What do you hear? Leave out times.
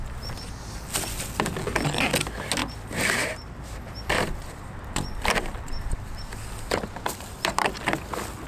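Handling noise from a Bosch GAS 18V-12 MC dust extractor: clicks, knocks and rubbing of its corrugated plastic hose and plastic body as the hose is wound around the unit, over a steady low rumble.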